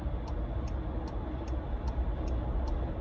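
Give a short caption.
Car driving along, its steady road and engine rumble heard inside the cabin.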